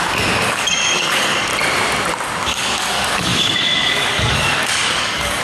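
Table tennis balls clicking off bats and tables during rallies at several tables at once: an irregular run of sharp clicks.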